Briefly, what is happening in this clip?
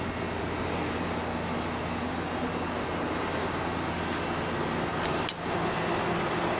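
Steady background hum and hiss.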